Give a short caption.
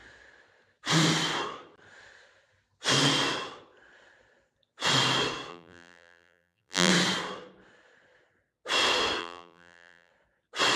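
A man breathing hard close to the microphone.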